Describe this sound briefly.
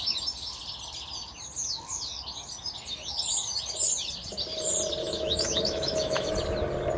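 Garden birdsong: a dense chorus of quick chirps and trills from several birds.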